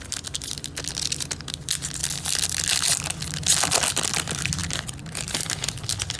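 Crinkly foil wrapper of a 2008 Upper Deck football card pack being torn open and crumpled by hand, a dense crackle that is loudest around the middle.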